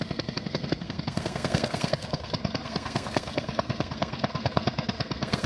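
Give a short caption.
A jet ski's engine running with a rapid, even throb.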